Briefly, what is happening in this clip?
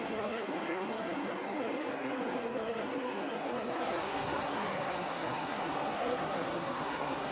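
A pack of NASCAR stock cars' V8 engines running together on the track.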